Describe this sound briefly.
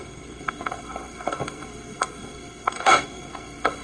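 Light plastic clicks and taps from a TiVo Bolt's white plastic end cover being handled and pressed onto the case.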